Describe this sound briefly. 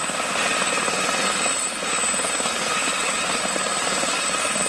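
Aerospatiale SA341G Gazelle helicopter with its Astazou IIIA turboshaft running and rotors turning while it sits on the ground. It makes a steady, even whine with several high tones over a rushing rotor and engine noise.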